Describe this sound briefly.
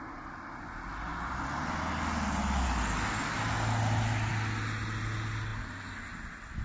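A convertible car driving past.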